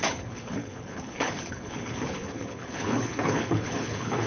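Shiny foil gift wrap crinkling and tearing as it is pulled off a cardboard toy box: a few sharp crackles in the first two seconds, then steadier crinkling from about three seconds in, growing louder.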